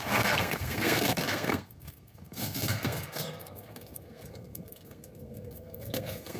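Cloth cover being pulled off a tandoor: a loud fabric rustle lasting about a second and a half near the start, then a shorter rustle about two and a half seconds in.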